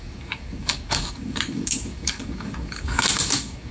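Scattered light clicks and crackles of plastic window tint film being handled against a truck's wet rear glass, with a quick cluster of sharper crackles a little past two and a half seconds in.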